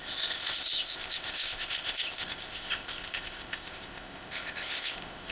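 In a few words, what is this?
scrub brush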